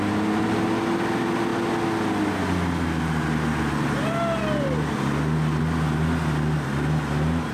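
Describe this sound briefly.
4x4 engine running and revving under load during a mud recovery on a tow line.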